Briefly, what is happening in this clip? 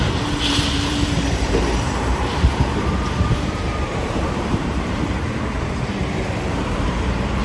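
Steady rumble of heavy machinery and road traffic: a high-reach demolition excavator working on a concrete building.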